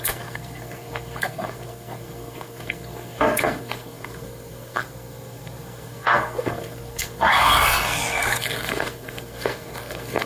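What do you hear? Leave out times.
Close-miked eating.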